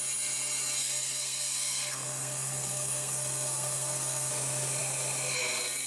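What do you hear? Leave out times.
Aluminium profile CNC machining center milling an aluminium profile: a steady motor hum and a high spindle whine. The cutting noise of the tool in the aluminium comes and goes several times as the cuts start and stop.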